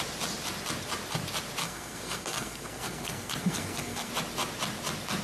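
Felting needle stabbing wool into a burlap-covered felting pad: a run of soft, quick pokes, about four a second, with one sharper click a little under two and a half seconds in.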